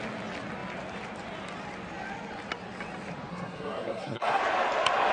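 Ballpark crowd noise as a steady background hum, with one faint click about two and a half seconds in. Near the end it cuts suddenly to louder crowd noise.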